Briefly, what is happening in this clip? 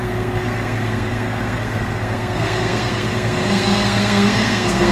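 Truck-mounted crane with a grapple-saw head felling a poplar from the top.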